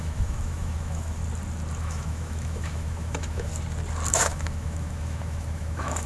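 A fine spray of water pattering onto potted seedlings, their leaves and soil, with a couple of brief louder rustles, one about four seconds in and one near the end.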